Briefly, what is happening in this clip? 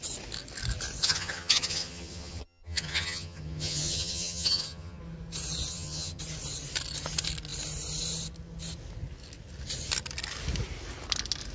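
Aerosol spray paint can hissing in a long series of short bursts with brief pauses between them as a tag is sprayed. Earlier there is rougher scraping and handling noise.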